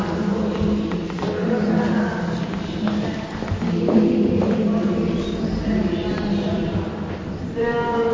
Sv. Bartolomej Prayers - Sv. Bartolomej
Prayer at the 11:30 am Mass Service of an April Saturday